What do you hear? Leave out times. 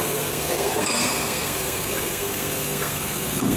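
Hand-held rivet gun setting blind (pop) rivets in an aircraft's metal trailing-edge skin: a handful of sharp clacks at uneven intervals.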